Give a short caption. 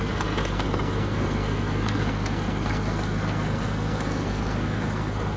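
Heavy construction machine's diesel engine running steadily.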